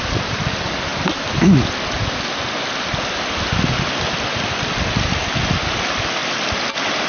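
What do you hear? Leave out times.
Shallow creek water running steadily over flat sandstone ledges and small cascades.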